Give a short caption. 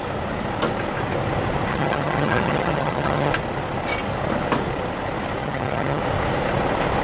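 A steady low background noise throughout, with a few scattered light metallic clicks as an open-end wrench turns a rusty nut loose on a hay rake's roller-bar bearing bolt.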